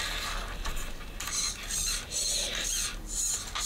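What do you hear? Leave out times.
Hands handling a small 3D-printed plastic robot arm fitted with SG90 micro servos: irregular scraping and rubbing of the plastic parts and wires, with some sharper clicks.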